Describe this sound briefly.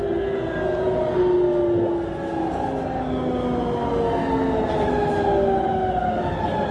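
Siemens GTO-VVVF inverter and traction motors of a Keikyu New 1000 series train, heard on board, whining in several tones that slide steadily lower as the train brakes for its stop, over a steady rumble of wheels on rail.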